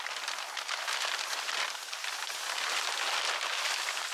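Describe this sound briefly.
Large tarp rustling and crinkling as it is unfolded, pulled taut and lifted over a frame, in uneven swells of crackly noise.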